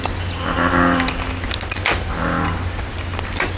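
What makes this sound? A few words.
animal call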